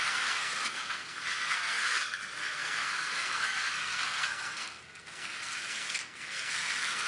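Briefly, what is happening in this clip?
Wind-up clockwork motor of a 1960s–70s Hungarian tin toy locomotive whirring as the train runs along its tin track, a steady high-pitched mechanical whir that dips briefly a few times.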